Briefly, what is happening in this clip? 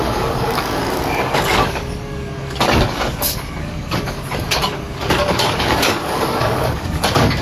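Peterbilt 320 side-loader garbage truck running on compressed natural gas while its automated arm works the carts: a steady engine sound with several sharp clanks.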